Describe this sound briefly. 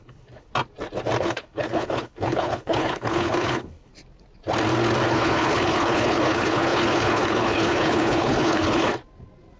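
Domestic electric sewing machine stitching a seam through knit fabric, closing a sleeve: a few short start-stop bursts of stitching.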